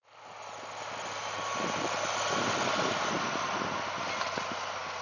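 Large farm tractor's diesel engine running steadily under load while pulling a multi-furrow reversible plough, with irregular low thuds over it. The sound cuts out for a moment just after the start, then fades back up.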